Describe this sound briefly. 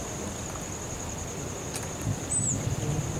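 A steady, high-pitched insect drone.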